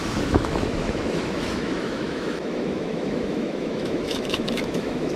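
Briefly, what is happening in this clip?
Steady rushing of a shallow river flowing over rocks, with a few short knocks and clicks of handling.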